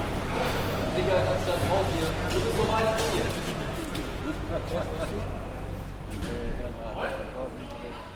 Bremen, vegetable/fruit market
the halls were almost empty at that time as most business is done much earlier. people were packing their goods and cleaning was being done
Bremen, Germany